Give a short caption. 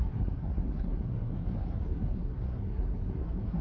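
Steady engine and tyre noise of a car cruising on a motorway at constant speed. It is a deep, even noise that does not change.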